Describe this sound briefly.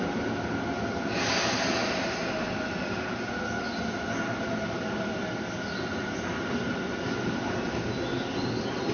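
A Tobu 10030 series electric commuter train with field-chopper control pulls away from the platform and accelerates.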